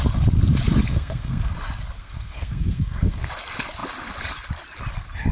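German Shepherd swimming and splashing through a creek, its paddling legs churning the water in irregular splashes.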